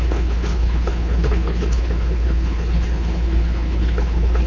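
A steady low hum, with a few faint clicks and rustles of food being handled at the table.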